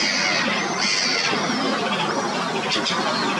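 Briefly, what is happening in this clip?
Waterbirds calling on a lake.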